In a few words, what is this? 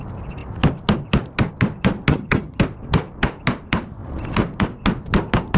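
hammer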